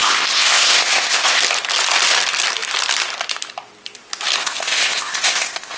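Foil crisp bag (Lorenz Crunchips) crinkling loudly as it is handled and pulled open at the top. There is a short lull about two and a half to three and a half seconds in, then more crinkling.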